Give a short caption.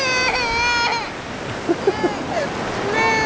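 A toddler whining and fussing in several long, high-pitched wails with short breaks between them, over the steady wash of small waves on the shore.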